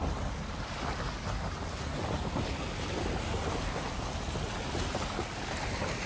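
Loud, steady rush of a fast mountain river in flood, with wind buffeting the microphone.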